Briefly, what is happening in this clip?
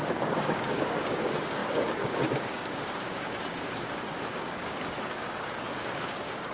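Steady rain falling.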